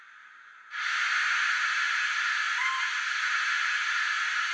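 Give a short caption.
Recorded steam-locomotive sounds from a Loksound 5 micro DCC sound decoder playing through a small sugarcube speaker in a Bachmann Thomas the Tank Engine model: a faint steady hiss.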